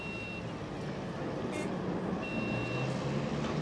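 Busy street noise of motor traffic and a crowd: a steady rumbling wash, with a high steady beep-like tone sounding briefly twice.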